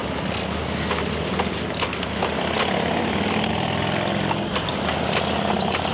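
An engine running steadily at idle, with irregular sharp clicks and knocks over it.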